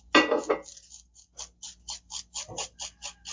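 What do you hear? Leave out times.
Glass shaker shaken over radishes in a cast-iron skillet.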